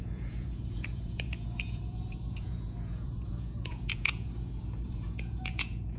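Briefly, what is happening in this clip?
Replicant balisong (butterfly knife) being handled and flipped: irregular sharp metal clicks and clacks as the handles swing and knock together.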